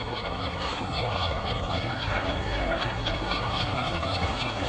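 Adult lesser black-backed gulls calling over and over in a rapid, steady series of harsh calls, scolding the juvenile gulls beside them.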